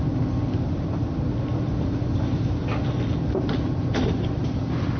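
Inside a Fukuoka City Subway 2000-series car standing at a station: the car's equipment hums steadily, with a few short clicks and knocks around the middle.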